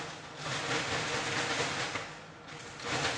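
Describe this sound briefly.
A rushing hiss in bursts.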